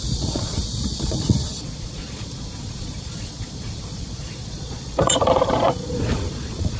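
Hands tossing napa cabbage kimchi with chili-pepper seasoning in a stainless steel bowl, making soft scattered rustles, over a steady high chirring of insects that drops away about one and a half seconds in. About five seconds in comes a short, louder clatter.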